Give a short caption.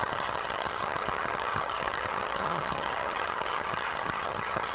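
Audience applauding.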